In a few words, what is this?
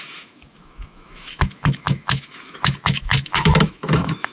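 knocking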